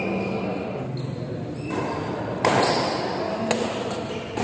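Badminton rackets striking a shuttlecock during a doubles rally: three sharp hits in the second half, ringing out briefly in a large hall, with voices murmuring underneath.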